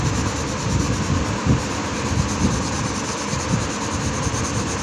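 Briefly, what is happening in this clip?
Colour pencil rubbing on paper in quick shading strokes, heard over a steady hiss, with irregular soft knocks.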